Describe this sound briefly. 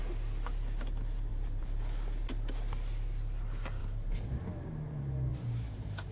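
The 2021 Chevrolet Silverado's 3.0-litre Duramax inline-six turbo diesel idling, heard from inside the cab as a steady low drone.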